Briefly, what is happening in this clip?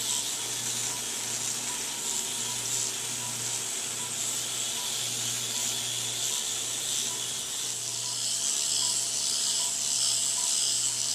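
Liposuction suction hissing steadily as liquefied fat is drawn through the cannula and tubing into the collection canister, over the low hum of the motorized power-assisted liposuction handpiece, which swells and dips with the strokes. A faint, rapid beeping runs underneath.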